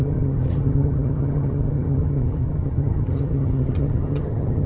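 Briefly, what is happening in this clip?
Steady low road and engine rumble inside a moving vehicle's cabin, with a faint steady hum over it and a few faint ticks.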